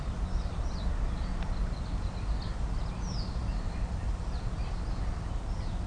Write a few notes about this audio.
05:00 Berlin Buch, Lietzengraben - wetland ambience